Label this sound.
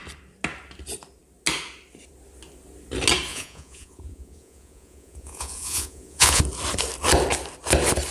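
tap water, knife cutting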